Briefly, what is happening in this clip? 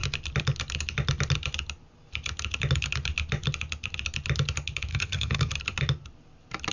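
Fast touch-typing on a Linworks Whale custom mechanical keyboard with an acetal (POM) case, Koala switches and POM Jelly keycaps.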